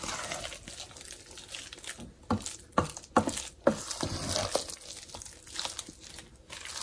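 Wooden spoon stirring and folding thick, mayonnaise-coated potato salad in a stainless steel pot: faint, irregular wet squishing and scraping, with a few sharper clicks of the spoon partway through.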